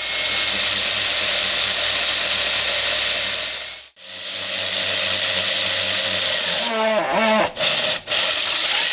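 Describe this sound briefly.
AGP DM10/DM14 rig-mounted diamond core drill running in its lowest gear, the motor whining over a steady hiss as a 350 mm diamond core bit cuts wet into concrete.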